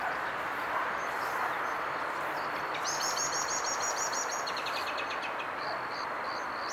Variante à, Almada, Portugal - Garden ambience, Almada
Garden ambience @ Barreiro. Recorded with Zoom H6 XY stereo mic.